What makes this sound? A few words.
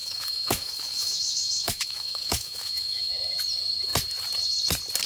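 tool strikes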